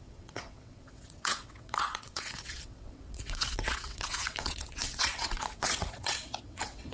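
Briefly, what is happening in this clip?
Glossy slime being poked, kneaded and mixed by hand in a plastic bowl: irregular wet clicks, crackles and squelches.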